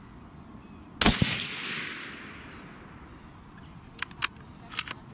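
A single shot from a suppressed Savage Ultralite rifle in 280 Ackley Improved: one sharp report with a short tail dying away over about a second. A few light clicks follow about three seconds later, with crickets chirping steadily underneath.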